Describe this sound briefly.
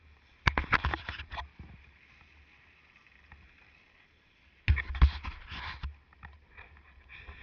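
Skis hissing over packed snow with wind rumbling on the microphone, fading as the skier slows to a stop.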